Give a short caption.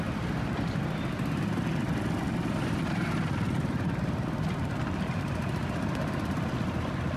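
Motorcycle engines running steadily while riding, a low, even drone with road noise.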